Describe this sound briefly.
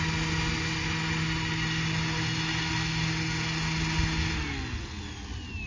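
Model helicopter's motor and rotors running at a steady whine while the craft sits on the ground without lifting off.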